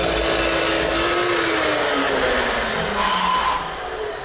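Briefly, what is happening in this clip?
Tormach PCNC 1100 CNC mill during a tool change. The spindle runs with a steady hum and hiss.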